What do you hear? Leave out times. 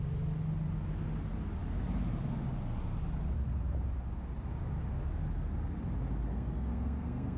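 Motor traffic on a city street: car engines and tyres driving past close by.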